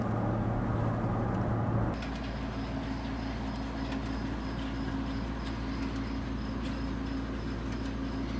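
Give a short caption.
Steady drone of car engine and road noise heard from inside the cabin while driving.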